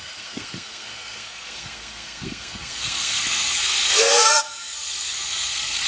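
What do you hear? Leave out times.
W.G. Bagnall 0-4-0 saddle tank steam locomotive.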